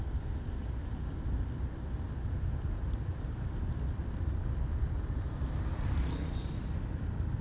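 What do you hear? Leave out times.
Steady low rumble of a vehicle travelling along a road, engine and road noise mixed with wind.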